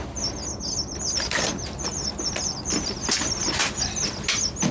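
Books being handled on the shelves: about five sharp knocks and slaps, the first about a second in and the loudest in the second half. Small birds twitter steadily in the background.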